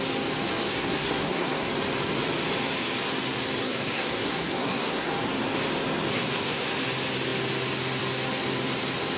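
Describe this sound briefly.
Hammer mill crusher running steadily while crushing palm kernel shells: a constant motor and fan hum with a loud rushing hiss of material blown through its pipe and cyclone.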